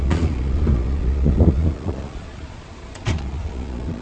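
Steady low hum of machine-shop background noise that eases off about two seconds in, with a few sharp clicks and a dull knock.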